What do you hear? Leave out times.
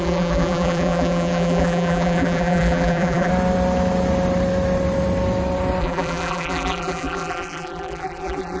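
Heavy-lift multirotor cargo drone in flight, its rotors giving a loud, steady drone with a strong low hum. The pitch drifts slightly as it manoeuvres.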